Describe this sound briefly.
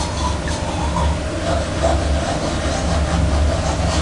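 Toothbrush scrubbing teeth.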